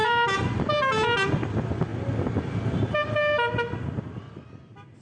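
Telolet horn playing a quick tune of short, stepped notes in two runs, the second ending about three and a half seconds in, over road and engine noise.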